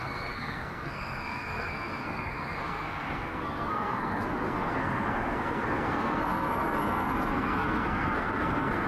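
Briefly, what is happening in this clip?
Outdoor city street ambience.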